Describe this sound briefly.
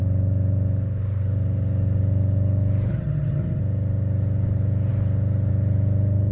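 Exhaust note of a Subaru WRX STI's turbocharged flat-four through an Invidia Q300 cat-back exhaust, heard right at the tailpipes while driving.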